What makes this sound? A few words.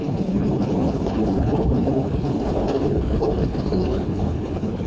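train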